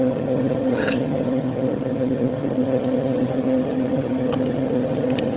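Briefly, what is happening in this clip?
Steady mechanical hum with a few faint rustles and light taps scattered through it.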